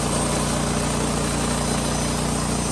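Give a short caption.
Engine of a Hardwood Mills GT26 Deluxe portable bandsaw mill running steadily under load while the saw head feeds the blade through an old weathered timber beam.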